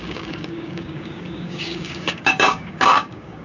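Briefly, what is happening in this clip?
Metal utensils clinking and clattering against pots and dishes.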